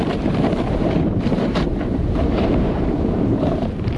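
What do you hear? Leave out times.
Wind buffeting the microphone during a fast snowboard descent: a steady low rumble. Under it, the board hisses and scrapes through powder snow.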